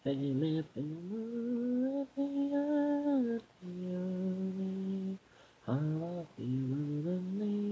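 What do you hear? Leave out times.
Unaccompanied singing voice: an isolated a cappella vocal track with no instruments. It sings held notes that glide up and down, in phrases broken by short pauses for breath.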